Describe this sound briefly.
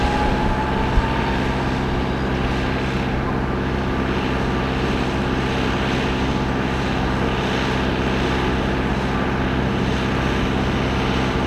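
Agni X01 electric racing motorcycle passing close at speed.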